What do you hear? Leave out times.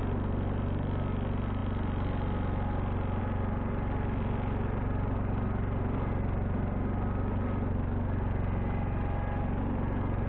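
1974 John Deere 140 H3 garden tractor's engine running steadily, with no change in speed.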